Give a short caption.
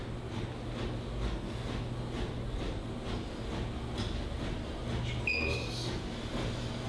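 Indistinct voices over a steady low hum, with a few short clicks and knocks scattered through.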